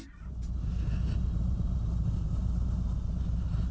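A 2017 Harley-Davidson Road King's V-twin engine running steadily at low speed with an even low note, on the road again after a blown head gasket was repaired.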